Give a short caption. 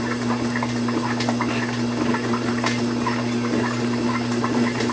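Wet clay squelching and slurping softly under the fingers as the potter compresses the inside of a spinning cake platter on a pottery wheel, over a steady low electric hum.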